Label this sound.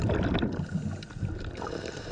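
water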